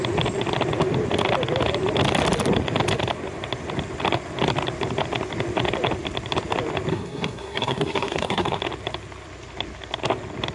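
Bicycle rolling over a rough, patched street: a steady rush of tyre and wind noise on the microphone, broken by many short irregular rattles and knocks as the bike and camera mount jolt over the bumps. It eases off a little near the end.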